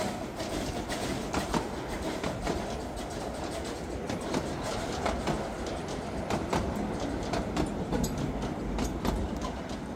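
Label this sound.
steam train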